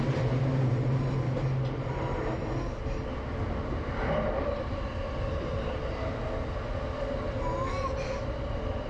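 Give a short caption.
Running noise heard from inside a JR East Tokaido Line commuter train: a steady rumble of the wheels on the rails.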